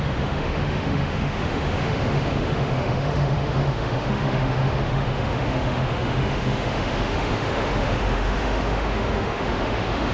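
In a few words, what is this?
rain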